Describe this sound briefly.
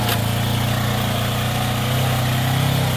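ATV engine running steadily while driving a rough dirt trail.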